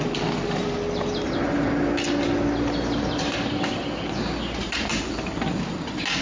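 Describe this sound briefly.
Roller skis rolling uphill on asphalt.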